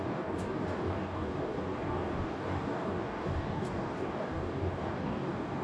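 Steady room tone of background hiss and a low hum, with a few faint light clicks about half a second in, near one second and around four seconds.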